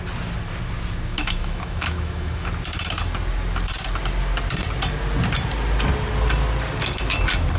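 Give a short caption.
Socket ratchet wrench clicking in repeated short runs, with brief pauses between them, as the wheel's lug nuts are run down and snugged hand-tight before final torquing.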